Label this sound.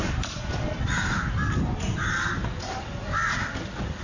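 crow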